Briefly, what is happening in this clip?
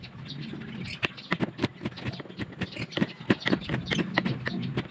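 Kitchen knife chopping carrots on a cutting board.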